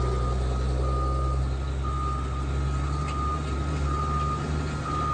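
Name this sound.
truck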